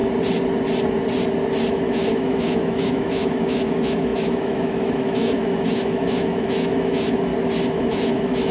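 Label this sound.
airbrush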